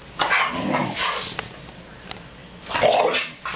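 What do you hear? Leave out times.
Two pit bulls play-fighting, barking and yipping in several short bursts with pauses between.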